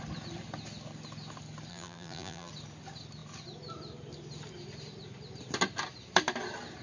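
A long perforated steel ladle scooping par-boiled rice from a large metal pot knocks sharply against the pot twice, about five and a half seconds in. Faint chirping runs underneath throughout.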